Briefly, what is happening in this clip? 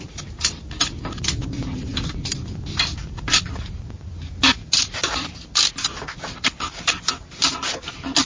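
Ratchet wrench clicking in short, irregular runs as the engine's bedplate bolts are tightened to torque.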